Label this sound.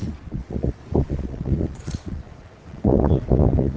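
wind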